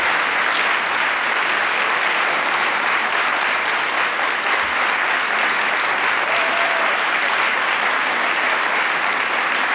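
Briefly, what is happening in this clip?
Audience applauding steadily after a keynote address.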